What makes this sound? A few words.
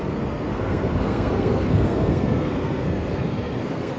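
ocean surf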